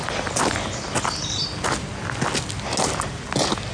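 Footsteps of a person walking over gravel and wet grass, a series of irregular steps about half a second apart.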